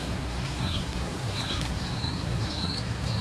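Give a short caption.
Small birds chirping.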